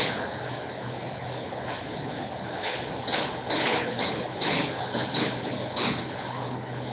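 Whiteboard eraser wiping marker off a whiteboard: a brief stroke at the start, then a quick run of short rubbing strokes about two a second, the last and loudest about six seconds in.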